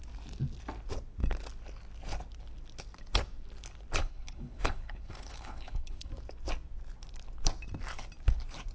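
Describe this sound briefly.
Slime being mixed and kneaded by hand with clay, sprinkles and beads worked in: an irregular run of sticky crackling and crunching with many quick sharp clicks.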